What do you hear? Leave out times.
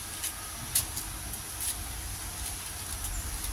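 Kitchen knife cutting young corn ears over a plastic cutting board: irregular sharp clicks and taps as the blade cuts through and strikes the board.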